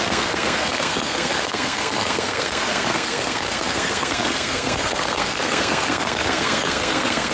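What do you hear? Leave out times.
Heavy rain falling on a tarp rain fly overhead: a steady hiss of rain with scattered sharper drop strikes on the fabric.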